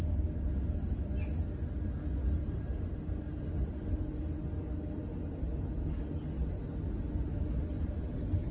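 Steady low rumble of a moving tram heard from inside the car, with a faint steady hum above it.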